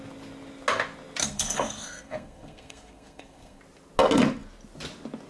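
Kitchenware clinking and knocking on a stainless steel pan: a few light clinks about half a second in, then a single louder knock with a short ring about four seconds in.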